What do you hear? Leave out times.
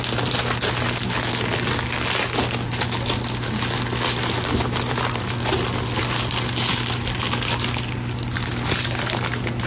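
Crinkly packaging being handled, crinkling and rustling almost without pause, with a few louder crackles, over a low steady hum.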